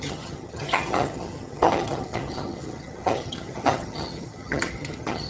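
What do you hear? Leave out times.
Wooden spatula stirring a pot of stew, with irregular knocks and scrapes against the pot amid the wet sound of the stew moving.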